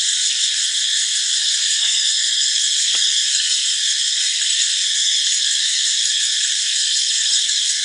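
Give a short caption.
A steady, high-pitched drone without a break, with a few faint soft clicks beneath it.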